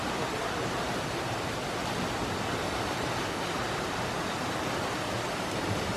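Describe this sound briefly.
Artificial waterfall cascading down a rock face into a plunge pool, a steady rushing of falling water.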